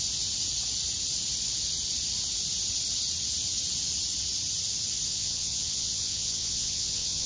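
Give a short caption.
A chorus of cicadas singing, a loud, steady, high-pitched buzzing hiss.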